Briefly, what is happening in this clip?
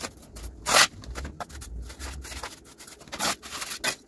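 Metal trowel and scoop scraping, tapping and packing cement mortar into a plastic basin, in many short sharp scrapes and taps.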